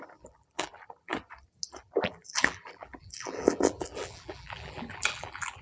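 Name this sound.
chewing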